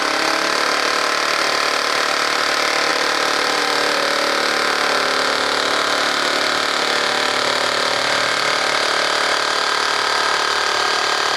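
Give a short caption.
Ossel P431 jigsaw sawing through 12 mm plywood, its motor running steadily under load as the blade cuts, with a constant whine that wanders slightly in pitch.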